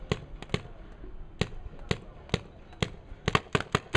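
Paintball markers firing: about a dozen sharp pops at uneven intervals, with a quick flurry of shots about three and a half seconds in.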